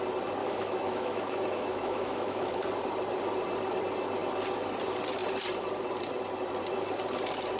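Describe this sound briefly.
Steady mechanical hum of a UV flatbed printer.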